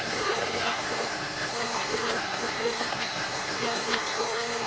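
Bathroom sink faucet running steadily while water is splashed onto the face by hand, with small splashes and drips over the running water.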